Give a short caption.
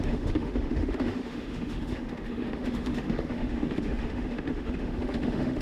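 Santa Cruz Hightower 29er mountain bike descending a rough, wet trail at speed: continuous tyre and wind noise on the handlebar camera, with the bike rattling and knocking over the ground.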